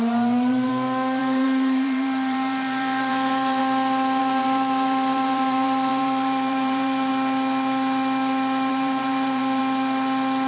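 Cutterhead spindle motors of a Weinig Unimat 1000 four-sided moulder spinning up: a rising whine that levels off about a second in, then runs on as a steady humming whine at full speed.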